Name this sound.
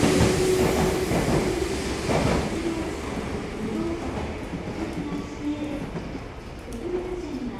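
train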